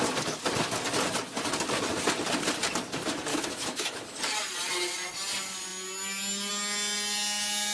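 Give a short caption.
Front-loading washing machine tearing itself apart in an out-of-balance spin: its drum bangs and rattles violently against the burst-open casing.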